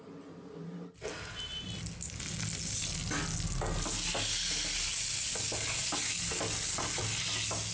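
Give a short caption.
Chilli powder and spices frying in oil in a stainless steel pan, with a spoon stirring and scraping against the pan in many quick clicks.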